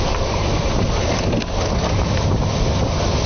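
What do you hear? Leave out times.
Steady wind and road rumble of a moving car, with a few sharp taps scattered through.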